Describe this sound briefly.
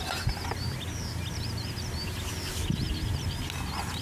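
Outdoor ambience: a steady low hum under faint, continuous high chirping, broken by several short sharp clicks.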